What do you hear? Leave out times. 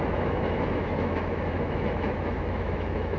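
A narrow-gauge freight train hauled by an Alsthom diesel locomotive, A-9207, rolls past with its wagons' wheels running on the rails. The sound fades steadily as the train draws away.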